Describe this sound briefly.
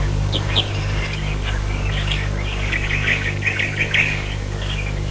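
Small birds chirping throughout.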